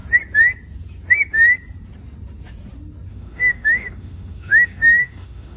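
A person whistling pairs of short notes, each note sliding up and then held, five pairs in a row, calling a dog.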